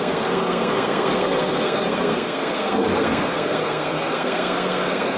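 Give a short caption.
Metal cookware and gear clinking and knocking.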